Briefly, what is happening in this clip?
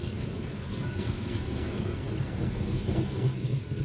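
Loaded coal hopper cars rolling past at a grade crossing, a steady heavy rumble of steel wheels on the rails with a faint steady high-pitched tone above it.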